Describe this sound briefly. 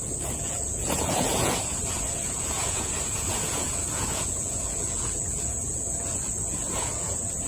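A steady, high-pitched drone of insects runs throughout, with a few short bird chirps.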